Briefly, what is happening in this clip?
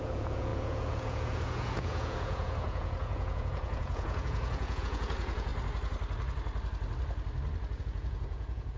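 A vehicle engine runs and revs close by, its pitch shifting up and down.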